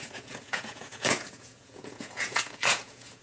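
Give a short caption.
Package being opened by hand: faint rustling and handling of packaging.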